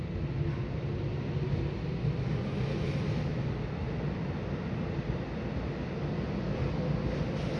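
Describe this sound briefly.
Tokyo Metro 17000 series ten-car subway train pulling out of an underground station. The motor whine rises as it accelerates.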